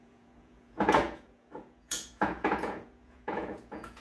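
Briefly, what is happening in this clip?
Metal transmission parts and tools clinking and knocking on a metal workbench as the automatic transmission's valve body and wiring harness are handled.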